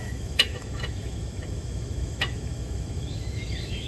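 Two sharp clicks about two seconds apart from a click-type torque wrench being worked on a bolt set to 288 inch-pounds, over a steady low rumble and faint high chirps.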